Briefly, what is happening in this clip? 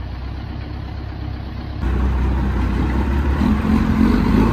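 Heavy logging truck's diesel engine running steadily.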